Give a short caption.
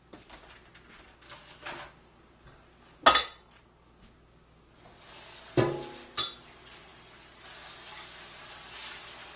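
Metal cookware clanking on the stovetop: a few sharp knocks and clinks.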